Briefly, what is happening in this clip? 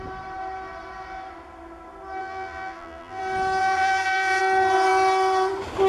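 Indian Railways electric locomotive horn sounding in several long blasts as the train approaches, getting louder.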